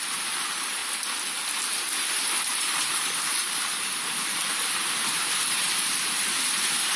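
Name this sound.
rain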